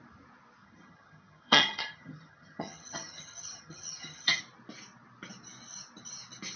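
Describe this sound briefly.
A fork stirring flour in a stainless steel mixing bowl, clinking and scraping against the metal in quick, uneven taps.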